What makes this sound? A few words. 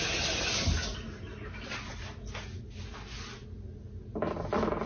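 water tap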